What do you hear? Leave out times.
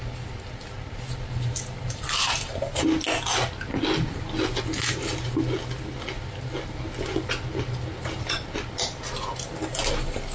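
Crunchy fried mandazi being broken apart by hand.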